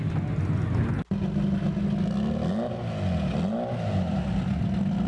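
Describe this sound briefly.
Modified drag-race car engines running loud at idle.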